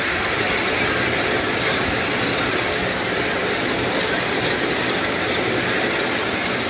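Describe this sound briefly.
5-inch gauge coal-fired live steam model of a Britannia locomotive running steadily along a miniature railway track, with the locomotive and the riding car's wheels running on the rails.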